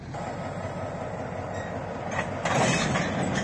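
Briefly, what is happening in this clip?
Delmarva Central EMD MP15 diesel switcher locomotive running close by as it moves its freight cars.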